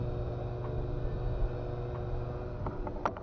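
Handheld hot-air gun running with a steady whir, blowing hot air onto an Apple Watch charging puck to soften the glue holding its cover. A single sharp click comes about three seconds in.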